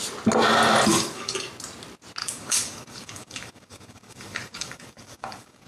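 Water splashing at a bathroom sink for about a second as wet hands move in it, followed by faint scattered drips and the rubbing of wet hands on a soapy face.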